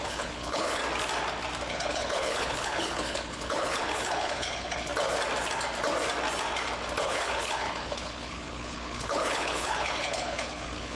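Brass fittings clinking and clattering as they stream through a Delta Counter LCM22 piece-counting machine and drop into a cardboard box, over a steady machine hum. The clatter eases off briefly several times, longest about two-thirds of the way through.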